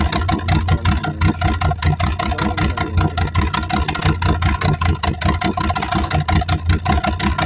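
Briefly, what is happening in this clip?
Car engine idling, heard right at its twin exhaust tips: a steady, fast-pulsing exhaust rumble.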